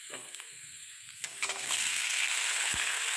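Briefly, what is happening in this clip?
Onions sizzling quietly in hot oil.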